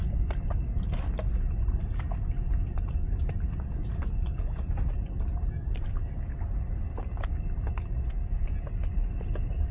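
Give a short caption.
Twin outboard motors running steadily under tow load, heard as a low rumble with wind buffeting the microphone and scattered light knocks.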